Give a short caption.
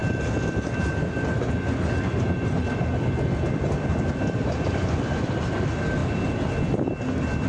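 Freight cars of a long manifest train rolling past at steady speed: a continuous rumble of steel wheels on rail, with irregular knocks and clicks, and a thin steady high tone underneath.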